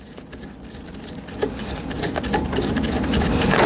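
Small clicks and scrapes of a braided supply line's plastic coupling nut being threaded by hand onto a toilet fill valve shank, with a sharp knock near the end. Under it, a low rumble grows steadily louder.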